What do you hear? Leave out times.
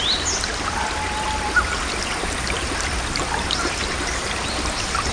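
Outdoor ambience.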